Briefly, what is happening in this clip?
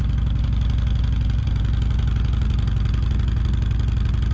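2013 Harley-Davidson FLHTP's air-cooled V-twin engine idling steadily.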